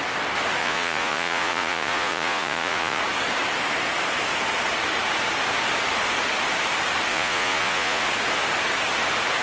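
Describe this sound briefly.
Steady rushing of water at an Erie Canal lock, an even hiss with no break.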